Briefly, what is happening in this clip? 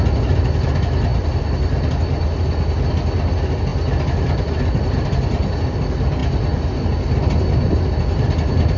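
Diesel-electric locomotive idling: a steady, deep, even rumble from its prime mover.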